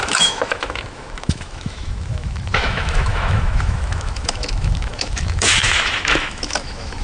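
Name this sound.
rifle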